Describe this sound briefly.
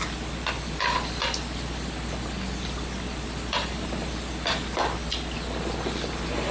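Steel dip-pen nib scratching on paper in short, quick inking strokes.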